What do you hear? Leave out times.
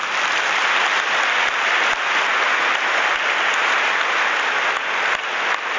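Congregation applauding.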